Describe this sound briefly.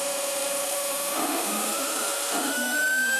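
CNC router spindle spinning up.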